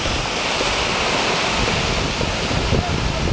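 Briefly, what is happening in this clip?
Sea waves of an incoming tide breaking and washing in over a shingle beach as a continuous surf wash, with low rumbling surges now and then. Wind buffets the microphone.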